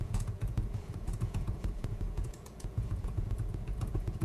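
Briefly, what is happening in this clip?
Keystrokes on a computer keyboard: irregular runs of quick clicks as code is typed.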